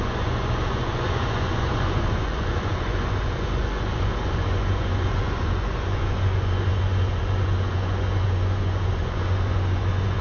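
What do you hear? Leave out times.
Piper light aircraft's piston engine and propeller droning steadily, heard inside the cockpit on final approach.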